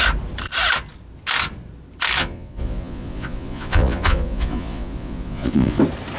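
Cordless power tool run in four short bursts, tightening the nut on the transmission output-shaft yoke, followed by a few light metal clinks and knocks.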